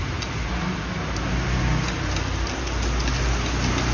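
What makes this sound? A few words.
traffic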